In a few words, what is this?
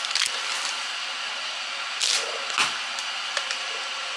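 plastic packaging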